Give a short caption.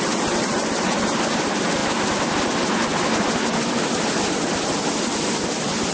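A seed destoner running with a steady, loud rush of air and seed across its vibrating screen deck, and a faint low hum underneath.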